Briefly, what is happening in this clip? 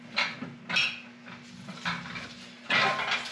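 Steel engine stand and its adapter clanking and rattling against a small-block Chevy 350 hanging from a hoist chain as the stand is lifted and worked onto the engine.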